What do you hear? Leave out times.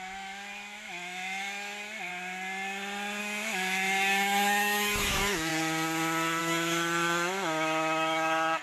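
Yamaha 125Z two-stroke single-cylinder motorcycle engine running hard as it approaches, its buzzing note climbing and jumping in steps with the throttle and gear changes and growing louder.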